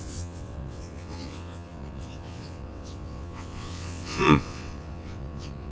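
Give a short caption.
A person chewing a bite of pizza with faint soft mouth sounds, over a steady low hum in a car cabin.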